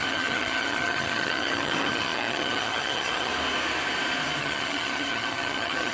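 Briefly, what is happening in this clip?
Tineco Floor One S5 cordless wet-dry floor washer running in wash mode as it is pushed over tile: a steady suction-motor whine with several high steady tones over a rush of air.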